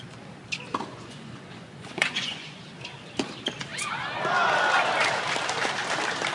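Tennis rally: a few sharp racket hits and ball bounces on the hard court, about a second apart. About three and a half seconds in, a louder mix of spectators' voices and clapping rises as the point ends.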